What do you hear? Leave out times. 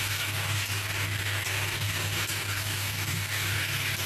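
Pieces of raw banana, papaya and potato sizzling in oil and masala in a metal pan while a metal spatula stirs them, with scattered clicks and scrapes of the spatula against the pan.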